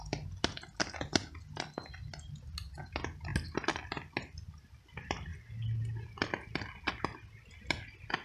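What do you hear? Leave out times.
Stray tabby cat chewing small pieces of cooked veal: a quick, irregular run of wet smacking clicks.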